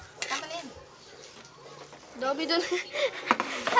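Metal ladle scraping and clinking against a wok and plate while thick sauce is spooned out, with two sharp clinks near the end.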